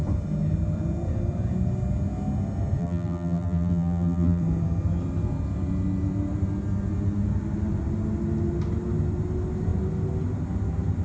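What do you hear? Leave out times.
RER D electric commuter train heard from inside the passenger car as it accelerates out of a station: a steady rumble of running gear under a whine of several tones from the electric traction equipment, climbing slowly in pitch as the train picks up speed.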